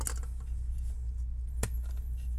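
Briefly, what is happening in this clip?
Metal laptop heatsink and fan assembly being handled and lifted free.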